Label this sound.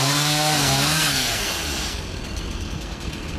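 chainsaw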